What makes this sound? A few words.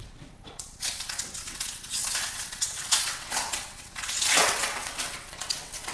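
card pack wrapper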